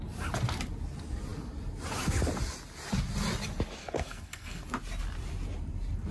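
Footsteps and handling noise inside an old wooden railway car: scattered knocks and rustles over a low rumble on the microphone, the sharpest knock about three and a half seconds in.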